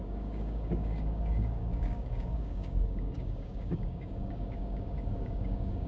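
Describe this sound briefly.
Car cabin noise.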